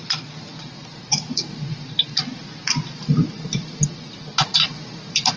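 Irregular light clicks and taps, about eight of them, of small parts being handled and pressed together while a sprung wheel truck is fitted onto the underside of an O-gauge model steam locomotive's chassis.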